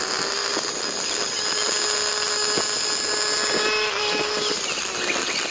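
Primal RC Raminator 1/5-scale monster truck's two-stroke gas engine running steadily.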